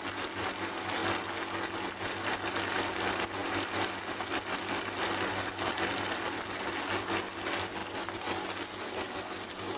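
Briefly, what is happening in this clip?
Raw rice sautéing in oil in a frying pan, a steady sizzle.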